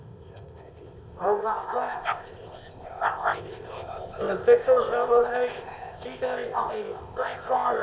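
Small dog whining and yelping in short high-pitched outbursts from about one and a half seconds in, with one longer held whine in the middle.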